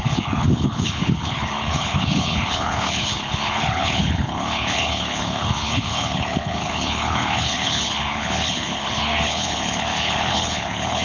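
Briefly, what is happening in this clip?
Backpack brush cutter's petrol engine running at high revs while cutting tall grass, its note rising and falling as the head swings through and out of the grass.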